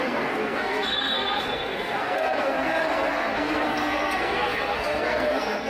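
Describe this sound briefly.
Futsal ball being kicked and bouncing on an indoor court.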